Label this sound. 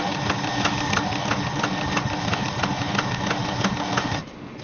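sewing machine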